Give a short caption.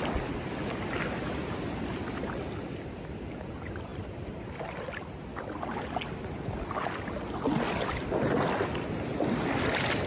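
Footsteps crunching irregularly on coarse coral sand over a steady wash of small waves at the shoreline, with wind on the microphone.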